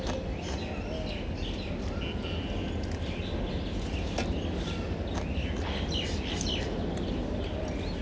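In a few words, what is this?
bird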